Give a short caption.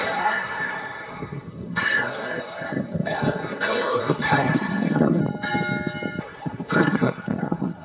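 Church bells ringing.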